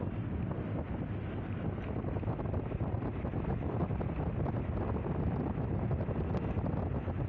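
Steady wind buffeting the microphone of a camera filming from a moving vehicle, a dense low rumble with the vehicle's road noise underneath.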